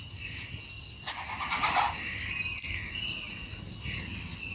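Steady chorus of insects, several shrill tones at once, with a single sharp click about halfway through and a few short chirps; it stops abruptly near the end.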